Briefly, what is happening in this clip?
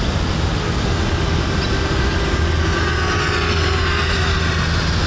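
210-size FPV racing quadcopter flying around, its motors and propellers giving a high whine that rises and falls in pitch as it moves and passes. Under it runs a steady low rumble.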